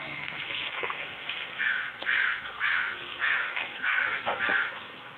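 A crow cawing about six times in quick succession, harsh calls roughly half a second apart in the middle of the stretch. Faint clicks and rustling of dogs tussling close by.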